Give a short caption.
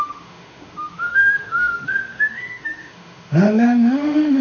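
A man whistling a wandering tune, after a few sharp knocks of a chef's knife slicing red onion on a wooden cutting board.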